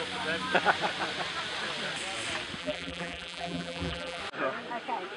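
Food frying on an outdoor barbecue, a steady sizzling hiss with people talking over it. It cuts off suddenly about four and a half seconds in, leaving only voices.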